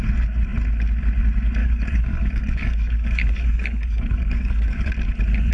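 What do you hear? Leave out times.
Mountain bike rolling fast downhill over a dirt trail covered in dry leaves: a steady, loud low rumble of wind on the microphone and tyre noise, with frequent short clicks and rattles from the bike over bumps.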